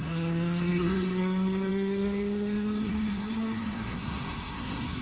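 Ford Focus ST's turbocharged 2.0-litre four-cylinder, built and fitted with a Precision 6266 turbo and a hood-dump exhaust, accelerating in one gear, heard from inside the cabin. The engine note climbs slowly and steadily.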